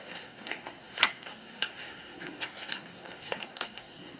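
Folded printer paper being handled and pressed between the fingers: soft rustling with a handful of short, sharp crackles spread through the moment.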